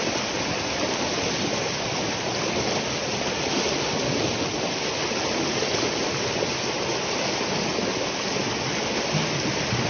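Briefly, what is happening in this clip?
Water rushing steadily through a breach in a beaver dam made mostly of peat, the pond behind it draining fast.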